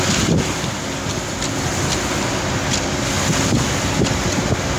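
Wind buffeting the microphone in gusts over a steady rush of choppy sea.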